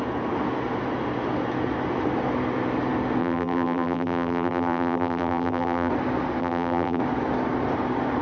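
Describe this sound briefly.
Interior running sound of a JR East E233-2000 series electric train, heard from inside a motor car on the move: steady rolling noise with a steady hum from the traction motors.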